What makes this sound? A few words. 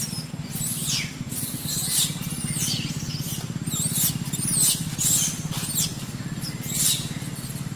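macaque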